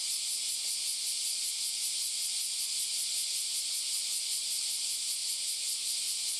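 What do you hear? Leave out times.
Chorus of summer cicadas: a steady high-pitched buzzing.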